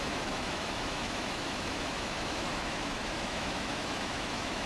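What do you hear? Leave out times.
Iguazu Falls' rapids and waterfall rushing.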